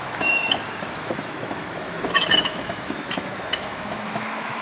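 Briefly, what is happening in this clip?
Electric tram running on its rails: a steady low hum.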